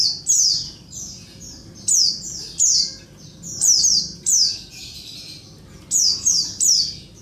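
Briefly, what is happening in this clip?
Female white-eye (pleci) calling noisily.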